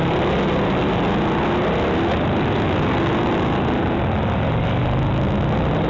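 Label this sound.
motorcycle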